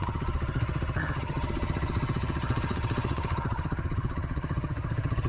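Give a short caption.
Off-road dirt bike engine close up, revving up and down a few times at low speed over rough ground.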